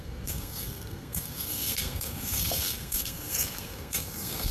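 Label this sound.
knocks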